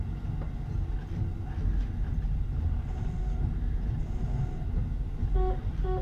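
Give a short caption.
Jōban Line local electric train running at reduced speed, heard from inside the driver's cab: a steady low rumble of wheels on rail with a faint steady motor tone.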